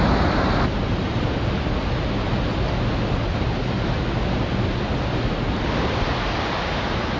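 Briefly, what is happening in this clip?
Fast mountain river water rushing and cascading over limestone rocks in a narrow gorge: a loud, steady whitewater rush, with several sudden shifts in level and tone.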